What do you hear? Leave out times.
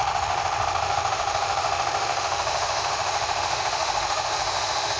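Large band sawmill running steadily, its blade sawing through wood.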